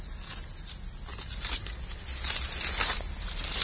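Dry leaves and twigs rustling and crackling in short bursts in the second half, from someone moving in the leaf litter, over a steady high insect drone.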